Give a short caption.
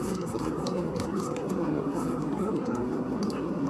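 Ferret licking and lapping liquid food from a syringe tip: faint, irregular small wet clicks of tongue and mouth, over a steady low background hum.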